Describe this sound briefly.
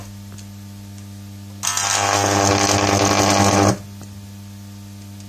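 High-voltage arcs from a microwave oven transformer (about 2.3 kV) burning between two screw tips, a buzzing, hissing crackle over the transformer's steady mains hum.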